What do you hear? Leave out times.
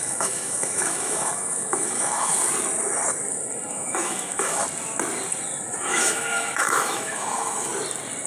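Steel ladle stirring simmering kadhi in a metal karahi, with scraping and a few short clinks against the pan.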